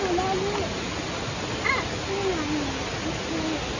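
Shallow stream water running steadily over stones, with a faint wavering hum-like voice over it.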